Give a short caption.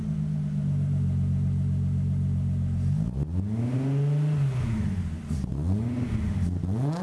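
The Audi V6 swapped into a VW T3 Doka is revved repeatedly through a new stainless exhaust whose mufflers are only slipped on, not yet fitted. It rises and falls over and over.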